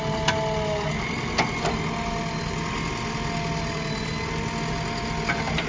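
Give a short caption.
JCB 3DX backhoe loader's diesel engine running steadily.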